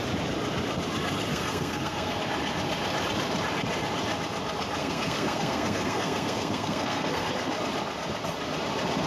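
Express passenger coach running along the track, heard from its open doorway: loud, steady running noise of the wheels on the rails.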